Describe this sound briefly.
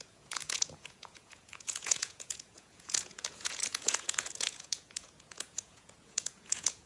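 Foil wrapper of a Pokémon card booster pack crinkling in irregular bursts as it is worked and picked at by hand: a stubborn pack that won't tear open.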